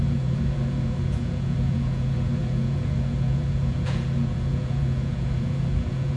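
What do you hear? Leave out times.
A steady low hum over a low rumble.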